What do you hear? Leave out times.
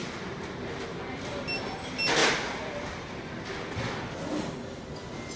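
Busy self-service restaurant background: indistinct crowd chatter and general bustle.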